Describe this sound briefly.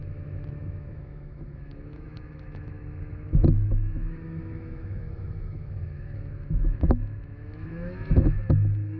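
Snowmobile engine running as the sled rides along, its note sliding down and back up with the throttle.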